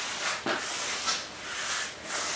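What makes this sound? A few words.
paintbrush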